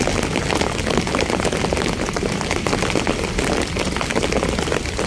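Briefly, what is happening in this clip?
Steady rain falling.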